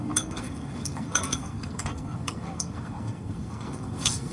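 Scattered light clicks and clinks of utensils against a pot and dishes during a meal of ramyun, at irregular moments over a steady low hum.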